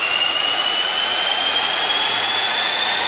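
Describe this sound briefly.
A BMW E60 530d under full throttle on a chassis dynamometer, its wheels spinning the rollers up to high speed: a loud rush of noise with a whine that climbs smoothly and steadily in pitch as road speed rises.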